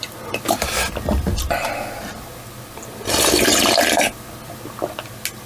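A person slurping ramen broth straight from a tipped bowl: one loud slurp lasting about a second, a little past the middle. Before it come a light click and a few quieter sips.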